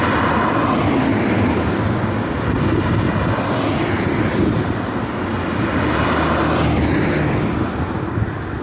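Road traffic: cars driving past on a multi-lane avenue, their tyre and engine noise swelling as one passes near the start and again around six and a half seconds in.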